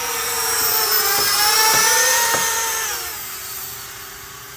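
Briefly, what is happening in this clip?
Whine of a 3D-printed drone's 70 mm electric ducted fans in flight during an acceleration run, its pitch rising and falling as the throttle changes.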